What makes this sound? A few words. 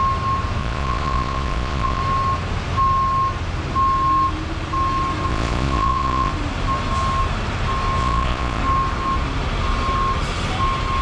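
reversing alarm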